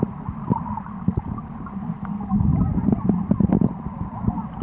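Muffled underwater noise from a camera submerged in a waterproof housing: low rumbling water movement with gurgles and scattered sharp knocks, getting louder about two and a half seconds in.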